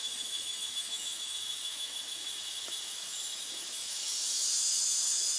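Chorus of forest insects buzzing steadily in high-pitched tones with a fast pulsing trill on top. A second, louder buzz swells in about four seconds in.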